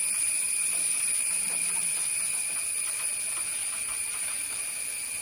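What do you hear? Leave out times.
A droning insect.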